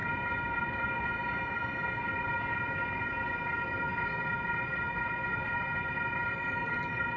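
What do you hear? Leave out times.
Railroad grade crossing warning bells sounding, a steady high chord of several tones that holds without change.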